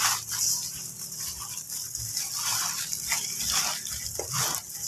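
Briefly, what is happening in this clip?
A plastic-gloved hand squeezing and rubbing grated coconut with sugar and butter: an irregular crunching rustle of sugar grains, coconut shreds and the plastic glove, rising and falling with each squeeze.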